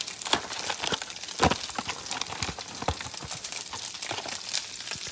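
Cardboard box of frozen chocolate-covered banana slices being handled and opened by hand: scattered rustles and light clicks, with a sharper knock a little under one and a half seconds in and another about two and a half seconds in.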